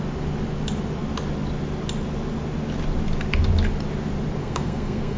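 Scattered clicks of a computer mouse and keyboard, a few short isolated clicks with a small cluster about halfway through, over a steady low hum.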